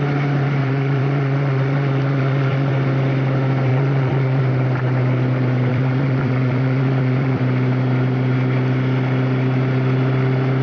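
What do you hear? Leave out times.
A vehicle engine running steadily while under way: a constant low drone, its pitch drifting only slightly, under a dense, even rush of wind and road noise.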